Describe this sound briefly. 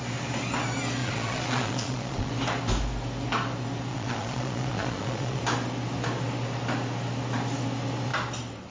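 Spatula scraping and tapping on a stone tabletop in repeated strokes, spreading melted chocolate to cool it during tempering.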